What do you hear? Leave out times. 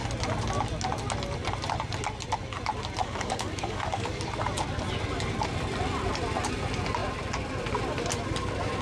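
Horses' hooves clip-clopping at a walk on a paved road, several animals passing in irregular, overlapping strikes.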